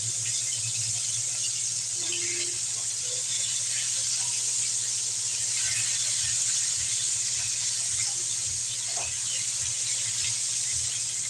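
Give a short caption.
Chicken pieces deep-frying in hot oil in a wok: a steady sizzle that swells now and then, with occasional light knocks of metal tongs turning the pieces.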